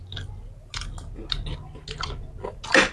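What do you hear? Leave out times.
Close-up eating of crisp panipuri and chatpate: irregular crunching and chewing, with occasional light clinks of dishes.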